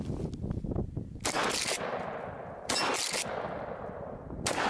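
A short-barreled Remington 870 12-gauge pump shotgun with a 12-inch barrel firing three shots about a second and a half apart, each followed by a long fading echo.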